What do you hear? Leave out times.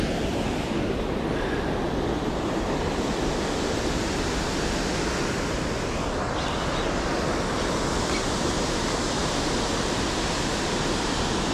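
Wind rushing over the microphone: a steady, even noise, heaviest in the low end.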